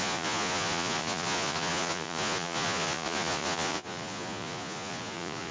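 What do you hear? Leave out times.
Heavy rain falling steadily, a dense even hiss of drops on the ground and the layout.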